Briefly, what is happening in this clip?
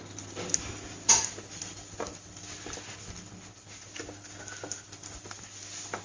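Wire whisk stirring thick chocolate cake batter in a glass bowl, its wires tapping and clicking lightly and irregularly against the glass.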